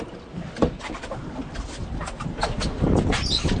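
Boat-deck noise on open water: a low rumble of wind and water with scattered sharp knocks and clicks. It grows louder about three seconds in, as a fish is reeled to the surface.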